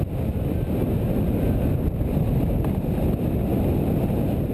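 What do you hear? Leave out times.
Steady, loud rush of airflow buffeting a wing-mounted camera's microphone on a hang glider in flight.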